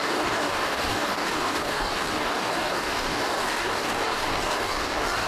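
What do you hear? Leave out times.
Steady rain pattering on the surroundings, an even crackling hiss.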